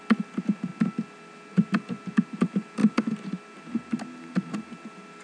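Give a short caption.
Computer keyboard typing in two bursts of rapid clicks.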